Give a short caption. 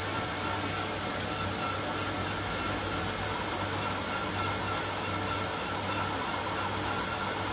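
Lathe running with a steady high-pitched whine and a low hum, its turning tool cutting a spinning cylindrical handle blank.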